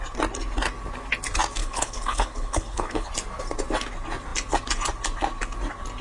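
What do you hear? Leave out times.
Close-miked chewing of pickled green peppers: wet, crunchy bites and mouth clicks, with the occasional chopstick scrape against the plate.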